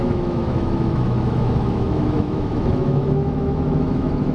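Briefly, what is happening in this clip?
Cummins Westport ISL G natural-gas engine and Allison B400R automatic transmission of a 2015 Gillig BRT 40' CNG transit bus heard from inside the cabin while under way, running with road noise.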